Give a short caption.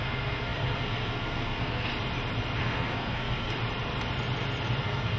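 A steady low mechanical hum throughout.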